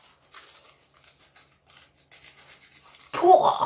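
Kitchen foil wrapped around a small metal find being rubbed and scrunched between the fingers, a faint, rapid scratchy rustle. A woman starts speaking near the end.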